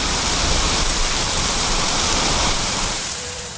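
Raw meat sizzling on an asado grill: a loud, steady hiss with small scattered crackles, cutting off sharply about three seconds in.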